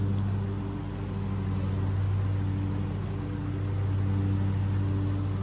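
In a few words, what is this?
lawn mower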